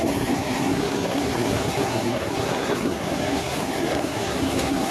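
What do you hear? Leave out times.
Steady engine and road noise from a moving vehicle in city traffic, with the even hum of engines running throughout. Auto-rickshaws and other vehicles run alongside.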